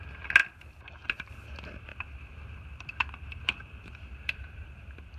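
A handful of scattered, irregular metallic clicks and taps from a socket and ratchet being fitted onto the serpentine belt tensioner's mounting bolts, the sharpest about half a second in, over a steady low hum.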